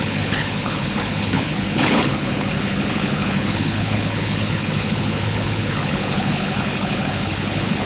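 Tata TH86 backhoe loader's diesel engine running steadily as the backhoe arm works, with one brief, louder burst of noise about one and a half seconds in.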